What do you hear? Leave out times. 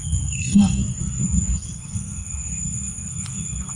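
Forest ambience: a steady high insect drone with short falling bird chirps scattered through, over a low rumble.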